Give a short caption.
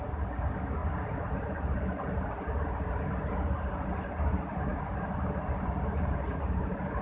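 Balushahi dough rounds frying in hot oil in a kadhai on a low flame: the oil bubbles around them with a faint, steady sizzle.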